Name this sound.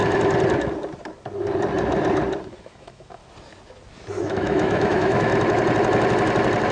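sewing machine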